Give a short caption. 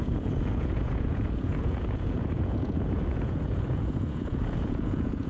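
Dirt bike engine running while riding over a gravel track.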